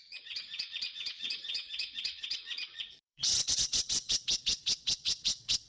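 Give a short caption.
Songbird recordings spliced together with abrupt cuts: harsh, rapid rolling trills and rattles.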